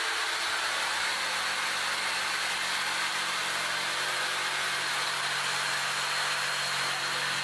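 Electric jigsaw running steadily as its blade cuts a curve through 9 mm MDF board.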